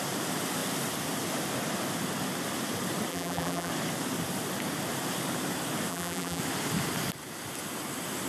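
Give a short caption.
Flash-flood water rushing down a channel across a dry lakebed, a steady, even rush.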